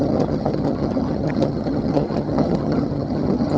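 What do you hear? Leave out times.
Dog sled travelling along a snow trail: steady rushing noise of the runners sliding over snow, with wind on the microphone and a few scattered knocks.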